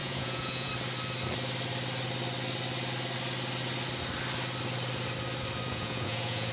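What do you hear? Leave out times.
Large sawmill bandsaw running with a steady loud hum as it rips a sengon (albasia) log lengthwise into slabs.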